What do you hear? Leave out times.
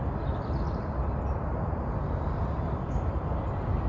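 Outdoor ambience.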